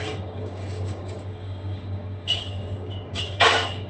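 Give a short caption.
Brief handling noises, short rustles and knocks, as the roses on top of a cake are rearranged by hand: three bursts.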